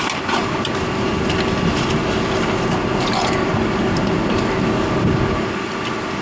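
A paper fountain-drink cup with a plastic lid and straw handled with a few sharp clicks just after the start, then a short sip through the straw about three seconds in, over the steady hum inside a car.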